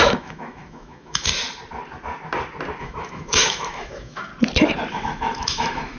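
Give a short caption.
A St Bernard panting.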